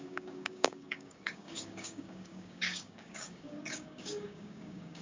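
Birthday candles being lit with a lighter: a few sharp clicks within the first second, then a run of short hissing spurts, with low voices murmuring underneath.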